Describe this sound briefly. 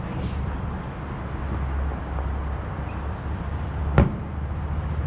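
Distant aerial firework shells bursting.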